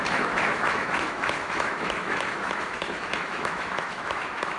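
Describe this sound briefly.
Audience applauding with many hands clapping at once.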